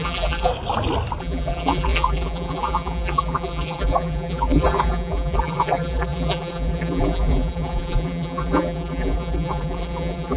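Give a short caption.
Small waves lapping and trickling against shoreline rocks, with scattered light clicks and knocks from handling a spinning rod and reel.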